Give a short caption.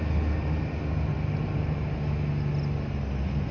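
A four-wheel-drive vehicle driving along at steady speed, heard from inside the cabin: a steady low engine hum over tyre and road noise.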